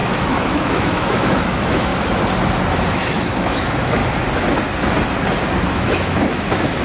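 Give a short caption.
Freight cars of a long train, boxcars and Tropicana juice cars, rolling steadily past with a continuous rumble and rattle of wheels on rail. Brief high-pitched wheel squeals come several times.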